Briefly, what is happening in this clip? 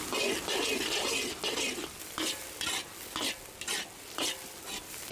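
Chopped onions, green chillies and curry leaves sizzling in hot oil in a large black wok while a metal ladle stirs them.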